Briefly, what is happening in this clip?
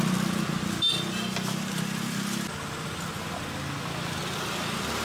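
Street traffic.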